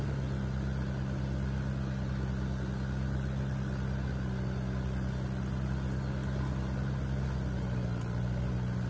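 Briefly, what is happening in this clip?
Rayco RG100X stump grinder running hard while it grinds an oak stump, the engine note shifting with the load on the cutter wheel.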